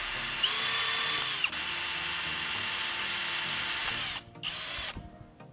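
Cordless drill running at speed as its bit bores through a plastic bottle cap, the motor's whine briefly louder and higher about half a second in. It stops a little past the middle, followed by a short second burst.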